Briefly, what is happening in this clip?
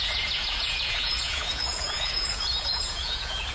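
Songbirds chirping and singing in quick, gliding phrases over a steady rush of running water.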